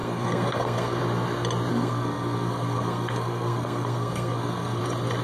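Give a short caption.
A few faint, light clicks of metal motorcycle clutch parts being handled at the open clutch basket, with a low steady hum underneath.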